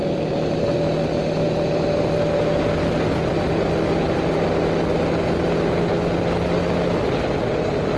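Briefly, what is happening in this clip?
ATV engine running at a steady throttle while riding.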